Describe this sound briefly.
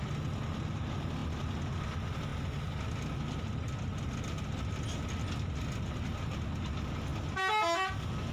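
Bus engine running steadily while the bus is under way, heard from inside the cabin.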